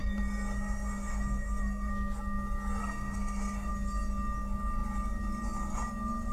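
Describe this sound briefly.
Himalayan singing bowls ringing in long, steady, overlapping tones, with a low hum strongest underneath.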